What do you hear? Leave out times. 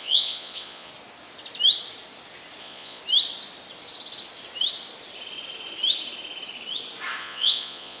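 Small songbirds chirping and twittering continuously, many short high calls and quick trills overlapping, with a few sharper, louder calls now and then.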